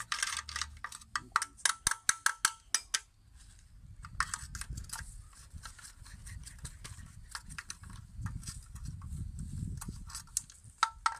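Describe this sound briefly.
Ratchet wrench clicking in quick runs with pauses between, as the oil sump pan bolts are undone. A low rumble runs underneath.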